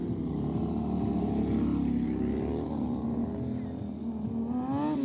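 Motorcycle engines revving during stunt riding, the pitch rising and falling with the throttle, climbing about four and a half seconds in and then dropping sharply.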